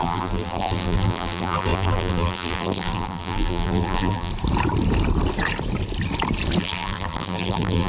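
Churning surf and bubbles rushing and gurgling around a GoPro held in the water, heard through the camera's waterproof housing, with scattered short knocks and clicks.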